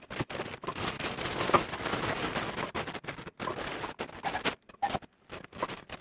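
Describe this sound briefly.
Clear plastic packaging crinkling and rustling as plastic-wrapped bags are handled, an irregular run of small crackles.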